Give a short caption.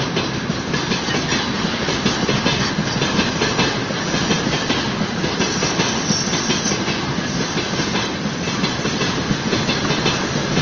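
Loaded tank cars of a long freight train rolling past, their wheels clattering over the rail joints.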